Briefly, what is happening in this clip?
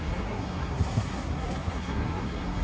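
Road traffic at a busy city junction: a steady mix of bus and car engines and tyre noise.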